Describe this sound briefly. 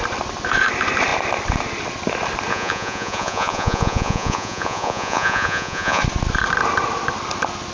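Footsteps on the forest floor: an irregular run of crunches and knocks as feet push through dead leaves, twigs and ferns.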